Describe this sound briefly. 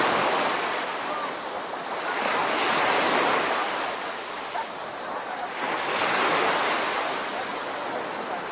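Sea surf breaking and washing up a sandy shore.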